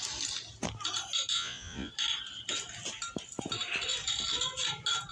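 Soaked sticky rice being pounded and scraped into flour in a bowl with a wooden pestle: a string of irregular knocks, clicks and scrapes.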